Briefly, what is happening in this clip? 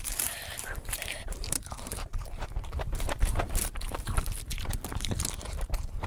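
Close-miked eating sounds of a person chewing mutton and rice with her mouth full.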